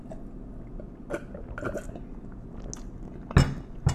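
Close-miked mouth sounds of a man drinking and chewing, with small wet clicks. About three and a half seconds in, a glass mug is set down on the table with a sharp knock, followed by a lighter clink.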